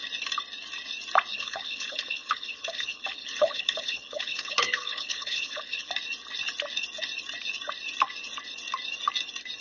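Metal spoon stirring beaten eggs and oil in a glass bowl, clinking lightly against the glass about two or three times a second.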